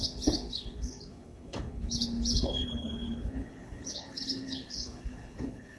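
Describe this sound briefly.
A small bird chirping faintly.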